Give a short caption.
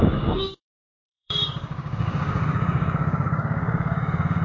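Small vehicle engine running steadily while riding along a road, with road and wind noise.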